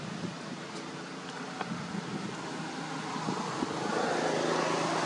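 Steady outdoor background noise from motor traffic, with a low engine hum, growing louder about three and a half seconds in as a vehicle comes closer.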